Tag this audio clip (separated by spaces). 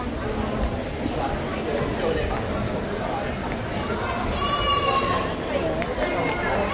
aeroplane air-conditioning airport ambience announcement boarding crowd cutlery departures field-recording flight footsteps interior luggage manchester noise passengers people plane restaurant terminal transport voice